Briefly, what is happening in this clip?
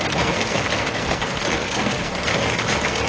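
Hail and rain pelting a truck's windscreen and cab roof, heard from inside the cab as a dense, steady patter of many small impacts.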